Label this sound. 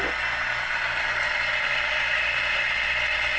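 coffee grinder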